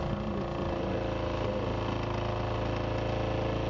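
Mamod SP4 live-steam toy engine running steadily, its single oscillating cylinder beating out a rapid, even exhaust rhythm with a steady hum.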